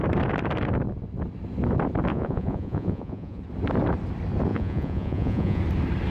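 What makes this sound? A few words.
engine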